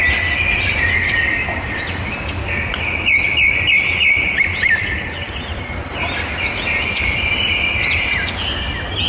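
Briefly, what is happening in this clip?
Birds chirping and singing throughout: many short high calls and trills, a few of them coming as louder quick runs of chirps, over a faint steady background hum.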